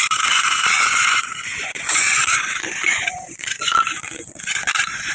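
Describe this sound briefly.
Gas torch flame hissing steadily against a chrome scooter silencer pipe.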